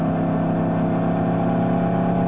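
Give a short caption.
Sport motorcycle engine running at a steady cruise, heard from on the bike.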